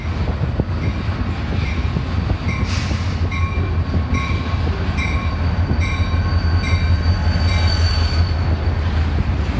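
Union Pacific diesel freight train rolling past close by: a steady heavy low rumble of locomotive engines and wheels on rail. Short high wheel squeaks repeat a little under twice a second through most of the pass.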